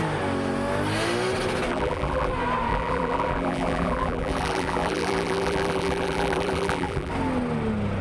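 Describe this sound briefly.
Drift car's engine heard from inside the cabin, revving up and down hard with tyre squeal during a drift.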